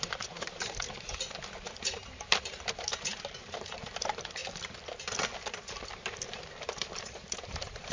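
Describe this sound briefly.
Many people's footsteps crunching on a dirt and gravel path at a brisk pace, mixed with the rustle and rattle of backpacks and clothing: a dense, irregular stream of crunches and clicks.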